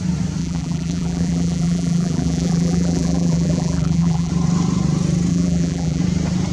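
A motor vehicle engine running steadily, a low drone that swells a little about two seconds in.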